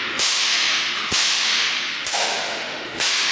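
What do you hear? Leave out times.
Bullwhip cracked over and over in a freestyle routine.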